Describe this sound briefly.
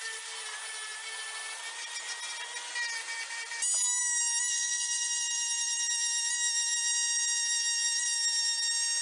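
Variable-speed random orbital sander running at its lowest speed with a worn 80-grit pad, sanding through layers of paint to distress it, a steady, slightly wavering whine.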